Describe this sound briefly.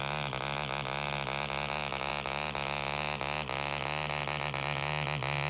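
1948 "K" Vulture Mk. 1 5 cc front-rotary-valve model diesel engine running steadily on a test stand and driving a propeller, its speed drifting slightly down and back up.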